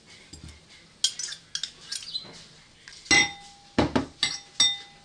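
A fork clinking and scraping against dishes while lifting out canned zucchini: a series of sharp clinks, some ringing briefly, the loudest coming in a cluster between about three and five seconds in.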